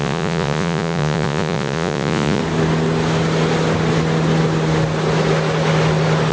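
Jet ski engine running steadily with an unchanging pitch, its hum mixed with the rush of water along the hull.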